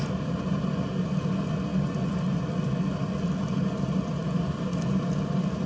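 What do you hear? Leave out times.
Propane burner of a Blackstone pizza oven running steadily, an even low rush of gas flame with no change through the stretch.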